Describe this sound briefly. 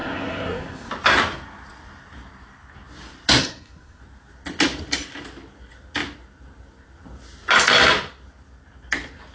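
Dishwasher's top cutlery tray being slid and handled: a string of knocks and rattles of the plastic rack and clinking metal cutlery.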